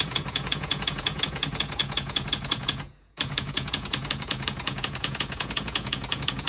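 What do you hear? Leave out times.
Tower Chieftain manual portable typewriter (an Olivetti-built machine) being typed on: a fast, even string of key and typebar strikes.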